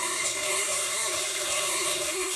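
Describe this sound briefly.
Hilti TE 30-A36 cordless combihammer hammer-drilling into concrete, running steadily, with a dust-extraction vacuum running through its hose attachment.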